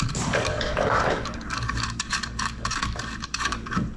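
Small metal clinking and rattling as a chrome passing-light housing and its mounting hardware are handled and fitted together: a run of quick, irregular clicks.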